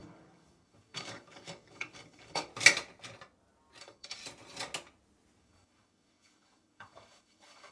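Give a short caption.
Washed dishes and cutlery being put away from a drying rack: repeated clattering and clinking of plates, utensils and a wooden board, with knocks from a drawer. The handling is busy through the first two-thirds.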